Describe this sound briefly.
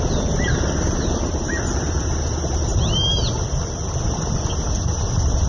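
Pondside ambience: scattered short, curving bird chirps over a steady, high insect drone.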